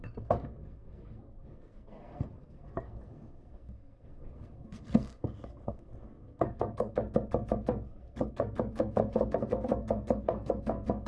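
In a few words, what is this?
kitchen utensil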